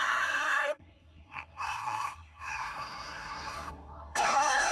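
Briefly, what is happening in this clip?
Roosters crowing one after another, about ten crows from different birds with abrupt cuts between them. Some are long drawn-out crows with a falling tail, others shorter and harsher.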